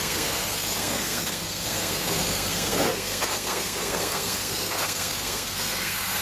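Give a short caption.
High-pressure washer lance spraying a jet of water onto a car's wheel and wheel arch, rinsing off snow foam and loosened dirt. A continuous hiss of spray with a steady low hum underneath.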